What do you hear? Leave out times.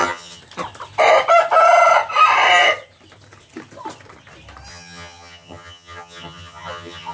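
A flock of young Vietnamese game chickens (gà chọi) clucking and calling softly as they forage.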